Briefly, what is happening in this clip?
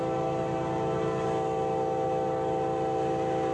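Union Pacific diesel freight locomotive's air horn sounding a multi-note chord as the train approaches.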